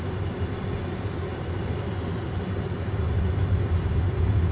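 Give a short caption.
Simulated Airbus A320 engine and runway rumble during the landing rollout.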